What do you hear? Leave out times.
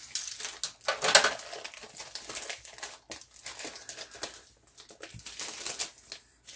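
Clear plastic wrap crinkling and rustling as it is slit open and a rolled diamond-painting canvas is slid out of it.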